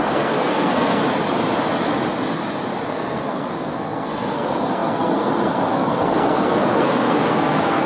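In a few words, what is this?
ocean waves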